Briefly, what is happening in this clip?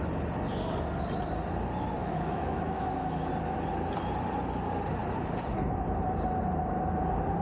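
A go-kart driven hard around an indoor track, heard from on board: the motor's steady whine rising and falling a little with speed over a continuous rumble, with a few brief tyre squeals through the corners.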